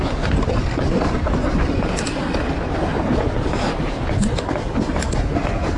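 Mountain bike rolling along a rough dirt trail: a steady rumble of tyres on dirt with irregular sharp clicks and knocks of the bike rattling over bumps.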